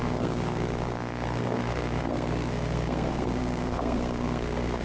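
Boat motor running at idle: a steady low drone, with a few faint soft sounds over it.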